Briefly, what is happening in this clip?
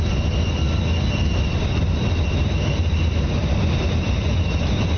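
Coach bus running at highway speed, heard from inside the cab: a loud, steady low rumble of engine and road.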